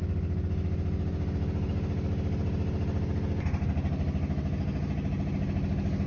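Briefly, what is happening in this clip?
An engine running steadily at an even speed, holding one pitch throughout.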